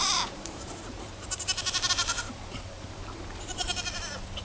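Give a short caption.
Goats bleating.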